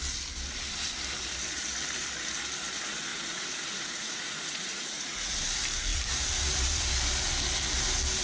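Bacon-wrapped eye fillet steaks sizzling in hot oil in a frying pan. The sizzle starts as the first steak goes in and gets louder from about five seconds in, when the second steak is added.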